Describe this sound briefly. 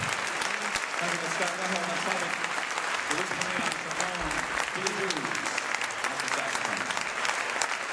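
Large theatre audience applauding, a steady dense clatter of many hands clapping.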